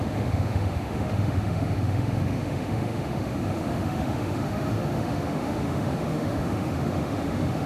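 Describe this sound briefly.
Muddy floodwater of a stream running full, rushing and churning in rapids over the ground: a loud, steady, deep rush of water.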